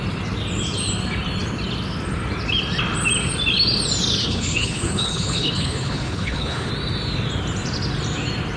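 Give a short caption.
Garden birdsong: several small birds chirping and singing at once, many short overlapping chirps and trills, over a steady low background noise.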